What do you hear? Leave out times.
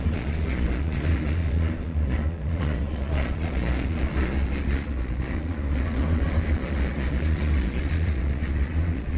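CSX freight train's gondola cars rolling past close by: a steady rumble of steel wheels on the rails, with irregular clacks.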